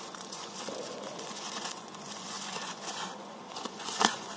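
Plastic bubble-wrap packaging rustling and crinkling as it is handled and cut open. Near the end come two sharp clicks, the loudest sounds.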